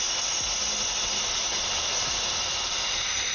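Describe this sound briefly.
Wet/dry vacuum running steadily, sucking the used cleaner solution out of a CNC machine's coolant sump: a constant hissing rush with a high motor whine, starting abruptly.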